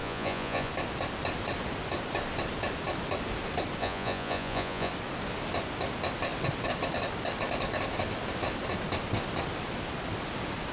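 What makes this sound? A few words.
paintball marker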